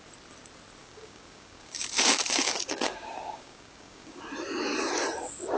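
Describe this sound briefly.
A person breathing audibly in and out through the mouth while moving quickly through a repeated yoga flow.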